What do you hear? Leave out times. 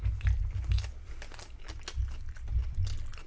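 Close-miked biting and chewing of a spicy Lotteria hot chicken folder burger: crunchy chewing made of many small crackles.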